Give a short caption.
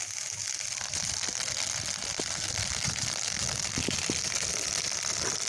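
Leftover rice frying in oil in a metal kadai: a steady sizzling hiss with a metal spatula scraping and turning the rice.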